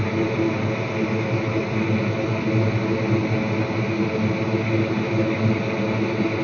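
Steady blower-like hiss with a faint low hum, even throughout, from air-moving equipment running continuously.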